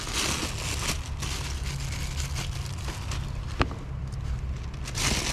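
Plastic bread bag rustling and crinkling as a slice of bread is taken out, with one sharp click a little before three and a half seconds in, over a steady low rumble.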